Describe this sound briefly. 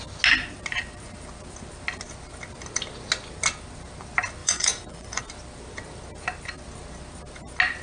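Irregular small metallic clicks and clinks of a 10 mm wrench and small nuts or bolts being worked loose by hand on an air-cooled VW engine.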